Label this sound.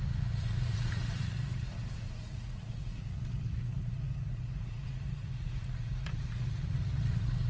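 boat engine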